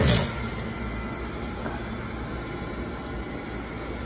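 A brief swishing rustle just after the start, then a steady low hum of room noise.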